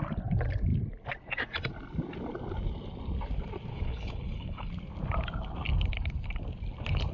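Water and bubbles heard underwater as a freediver submerges: a rush of bubbles right at the start, then a low, steady rumble of water with scattered clicks and bubble pops.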